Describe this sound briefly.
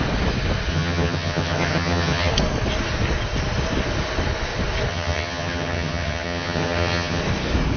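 Wind buffeting the microphone and the rattle of a mountain bike riding down a rough trail, with a few sharp clicks.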